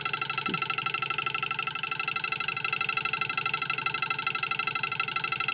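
Homemade twin-coil vibrating switch buzzing steadily with a high-pitched tone. An iron rod chatters between two coils, making and breaking the circuit like an electric bell's interrupter.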